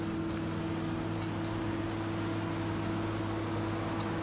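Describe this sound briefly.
CAT D7G crawler dozer's diesel engine running steadily.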